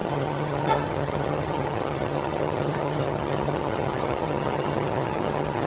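Steady outdoor parking-lot and traffic noise, with a sharp click right at the start and a short, high beep about half a second in.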